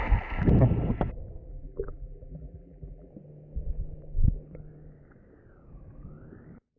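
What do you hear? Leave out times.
Muffled sea-water noise with gurgling bubbles heard underwater.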